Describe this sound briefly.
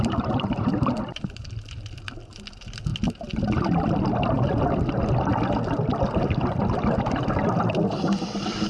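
Scuba diver breathing through a regulator underwater: long bubbling exhalations, broken by three short hissing inhalations.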